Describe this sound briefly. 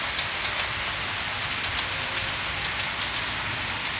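HO scale model train of 50 cars running on its track: a dense, steady clatter of many small wheels clicking over the rail joints.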